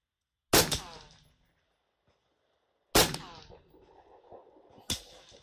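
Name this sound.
suppressed rifle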